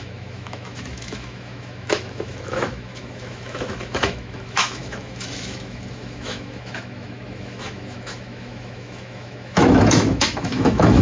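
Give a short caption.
Rigid fiberglass mold-shell halves pulled off a latex mold and handled on a wooden workbench. There are a few light clicks early.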